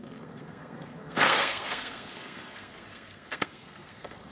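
A firecracker going off with a sharp bang about one and a half seconds in that trails off over half a second, then two small quick cracks a couple of seconds later.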